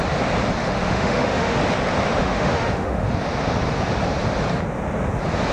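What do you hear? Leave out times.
Loud, steady rushing noise of a large waterfall, mixed with wind buffeting the microphone.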